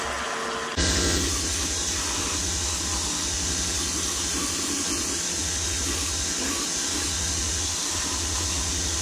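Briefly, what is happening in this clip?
Vertical bandsaw running and cutting through aluminum plate, a steady machine noise with an uneven low rumble.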